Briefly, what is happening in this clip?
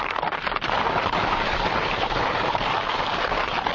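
Skis sliding fast down a snowfield, edges scraping over summer snow in a steady, unbroken hiss.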